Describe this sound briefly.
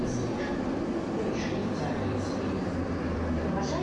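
Inside a Nizhny Novgorod metro car pulling into a station: a steady running rumble with a low motor hum that drops a little in pitch as the train slows to a stop, with voices over it.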